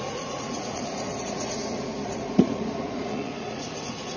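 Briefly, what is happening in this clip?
Seasoning shaken from a spice shaker bottle over a bowl of raw chicken, a fast rattle in several short spells.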